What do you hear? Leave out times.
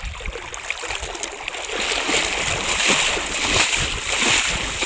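Shallow seawater splashing as legs wade through it.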